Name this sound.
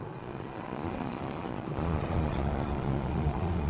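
cat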